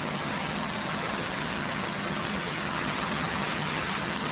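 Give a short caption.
Rainy-season forest stream rushing down the hillside: a steady, loud flow of water.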